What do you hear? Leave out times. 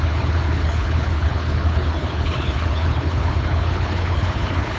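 Steady low rumble of water discharging below a dam, with an even hiss on top and no breaks.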